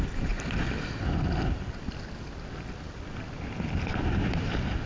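Wind buffeting the microphone over gentle surf lapping on a sand beach, with a few sharp clicks scattered through.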